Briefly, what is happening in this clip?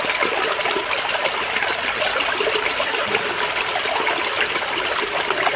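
Shallow stream running over rocks, a steady rushing and trickling of water.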